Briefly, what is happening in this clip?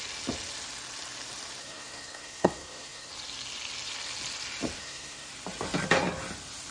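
Grenadier fillets sizzling steadily in oil in a frying pan, with a few single clicks.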